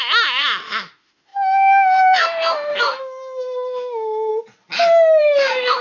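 French bulldog howling: three long howls, each starting high and sliding down in pitch, with wavering stretches along the way.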